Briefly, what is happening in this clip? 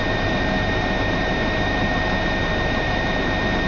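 Cockpit noise of an Airbus Helicopters H145, with its twin turboshaft engines and rotor running in level cruise flight. A steady whine of several high tones sits over a constant broad rush and does not change.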